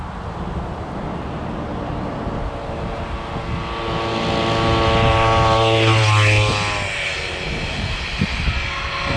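Zenoah G43 two-stroke engine on a motorized bicycle passing by at about 25 mph. Its buzz builds as it approaches, is loudest as it passes about six seconds in, then drops in pitch and fades as it moves away.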